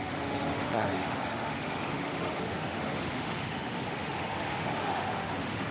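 Steady rushing noise of busy road traffic close by, with cars driving past and stopping at the roadside.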